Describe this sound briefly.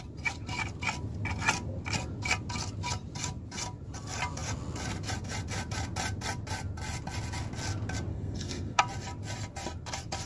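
Rapid back-and-forth scrubbing on the side cover of a Lifan 150cc ATV engine, scouring off caked dirt.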